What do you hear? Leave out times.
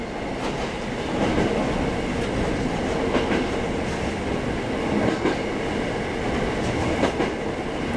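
Mizushima Rinkai Railway diesel railcar running along the track, heard from inside the cab: continuous rolling and engine noise with a steady hum and irregular sharp clicks of the wheels over rail joints, and wind rushing in through the open windows.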